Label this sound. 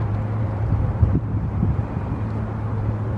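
wind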